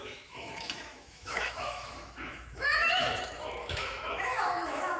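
Voices in a play room, with a young child's high, wavering vocal sound about two and a half seconds in.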